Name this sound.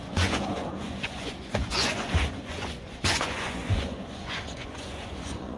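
footsteps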